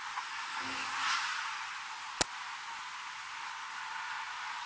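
A single sharp crack of a shot from a .177 Zbroia Hortitsia pre-charged pneumatic air rifle about two and a half seconds in, over a steady hiss.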